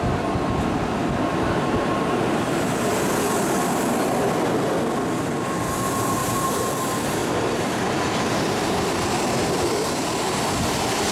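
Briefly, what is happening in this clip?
Tokaido Shinkansen train running along the station tracks: a loud, steady rail rumble with a faint high hum and a few brief hissing surges.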